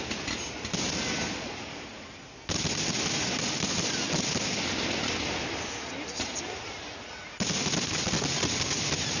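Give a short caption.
Fireworks display.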